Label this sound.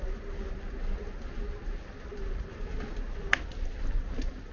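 vehicle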